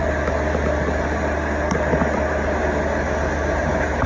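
3.7 kW VFD-driven spindle motor of a CNC machining centre running steadily at about 500 RPM, giving a low, even hum. A short knock comes near the end.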